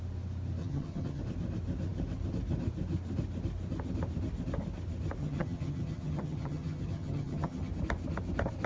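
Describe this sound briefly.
Colored pencil shading back and forth on paper: a faint scratchy rubbing.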